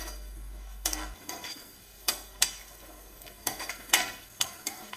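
A spatula stirring cashews and raisins frying in ghee in a non-stick frying pan: a light sizzle with several scrapes and taps of the spatula against the pan. A steady low hum stops about a second in.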